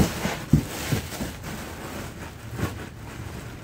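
Cardboard box and packing material rustling and scraping while a small engine is worked out of its box, with a few light knocks.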